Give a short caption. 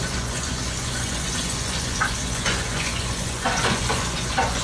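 Breaded catfish frying in hot oil: a steady sizzle.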